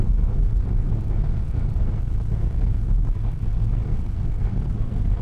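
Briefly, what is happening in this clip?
Car driving, heard from inside the cabin: loud, steady engine and road rumble.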